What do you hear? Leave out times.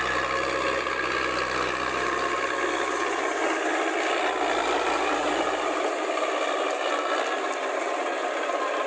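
Massey Ferguson tractor on steel tracks working through paddy mud: the engine runs steadily under load over a continuous clatter and rattle of the track cleats and running gear.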